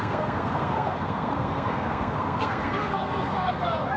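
Steady noise of road traffic driving past, with faint voices underneath.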